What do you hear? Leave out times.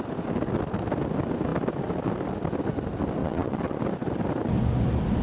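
Gusty wind blowing across the microphone, a rough, steady rush.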